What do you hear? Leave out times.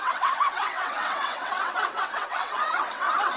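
Laughter: a steady stretch of giggling and chuckling.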